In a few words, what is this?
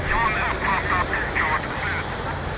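radio voice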